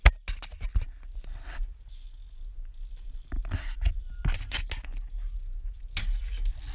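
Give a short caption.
BMX bike being ridden, rattling and clattering.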